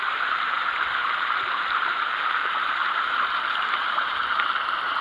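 Small shallow stream trickling steadily over rocks.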